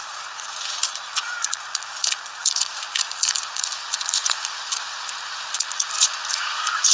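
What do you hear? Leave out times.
Irregular sharp clicks and taps of Eurasian tree sparrows pecking and cracking sunflower seeds on a feeder tray.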